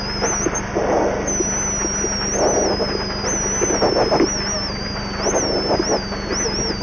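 Rally car engine under load on a dirt stage, heard from inside the cabin, as the driver brakes and shifts down through the gears. The engine note flares up several times in the second half, with each downshift.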